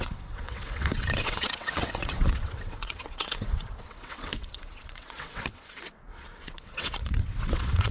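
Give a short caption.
Ice tools and crampons striking and biting into water ice during a lead climb: a string of short, sharp strikes with scraping and ice crackling, irregularly spaced.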